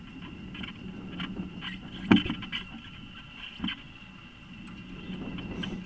woudsend: marina - the city, the country & me: lifebuoy box
stormy day (force 7-8), contact mic on lifebuoy box
the city, the country & me: june 13, 2013